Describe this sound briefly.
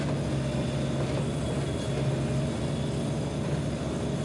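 SANY mini excavator's diesel engine running steadily under load as it digs and slews.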